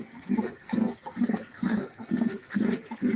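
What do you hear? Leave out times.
Curd being churned into lassi with a cloth-wrapped wooden stick in a metal bowl.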